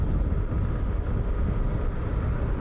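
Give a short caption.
Riding noise from a Honda motorcycle at about 50 km/h: loud, steady wind rush over the microphone mixed with the running engine.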